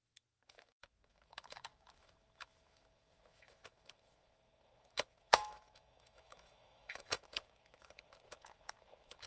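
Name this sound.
radio switches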